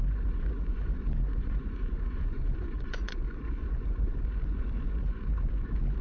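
Loud, steady wind rumble buffeting an action camera's microphone as it moves along the path. Two brief clicks a little past the middle.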